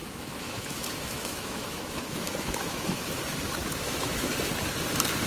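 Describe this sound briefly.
A flash-flood debris front of logs and branches grinding forward: a steady rushing rumble with scattered cracks and knocks of wood, growing slowly louder.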